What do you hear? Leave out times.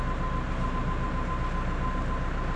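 Tractor engine idling steadily, with a thin, steady high-pitched tone running over it.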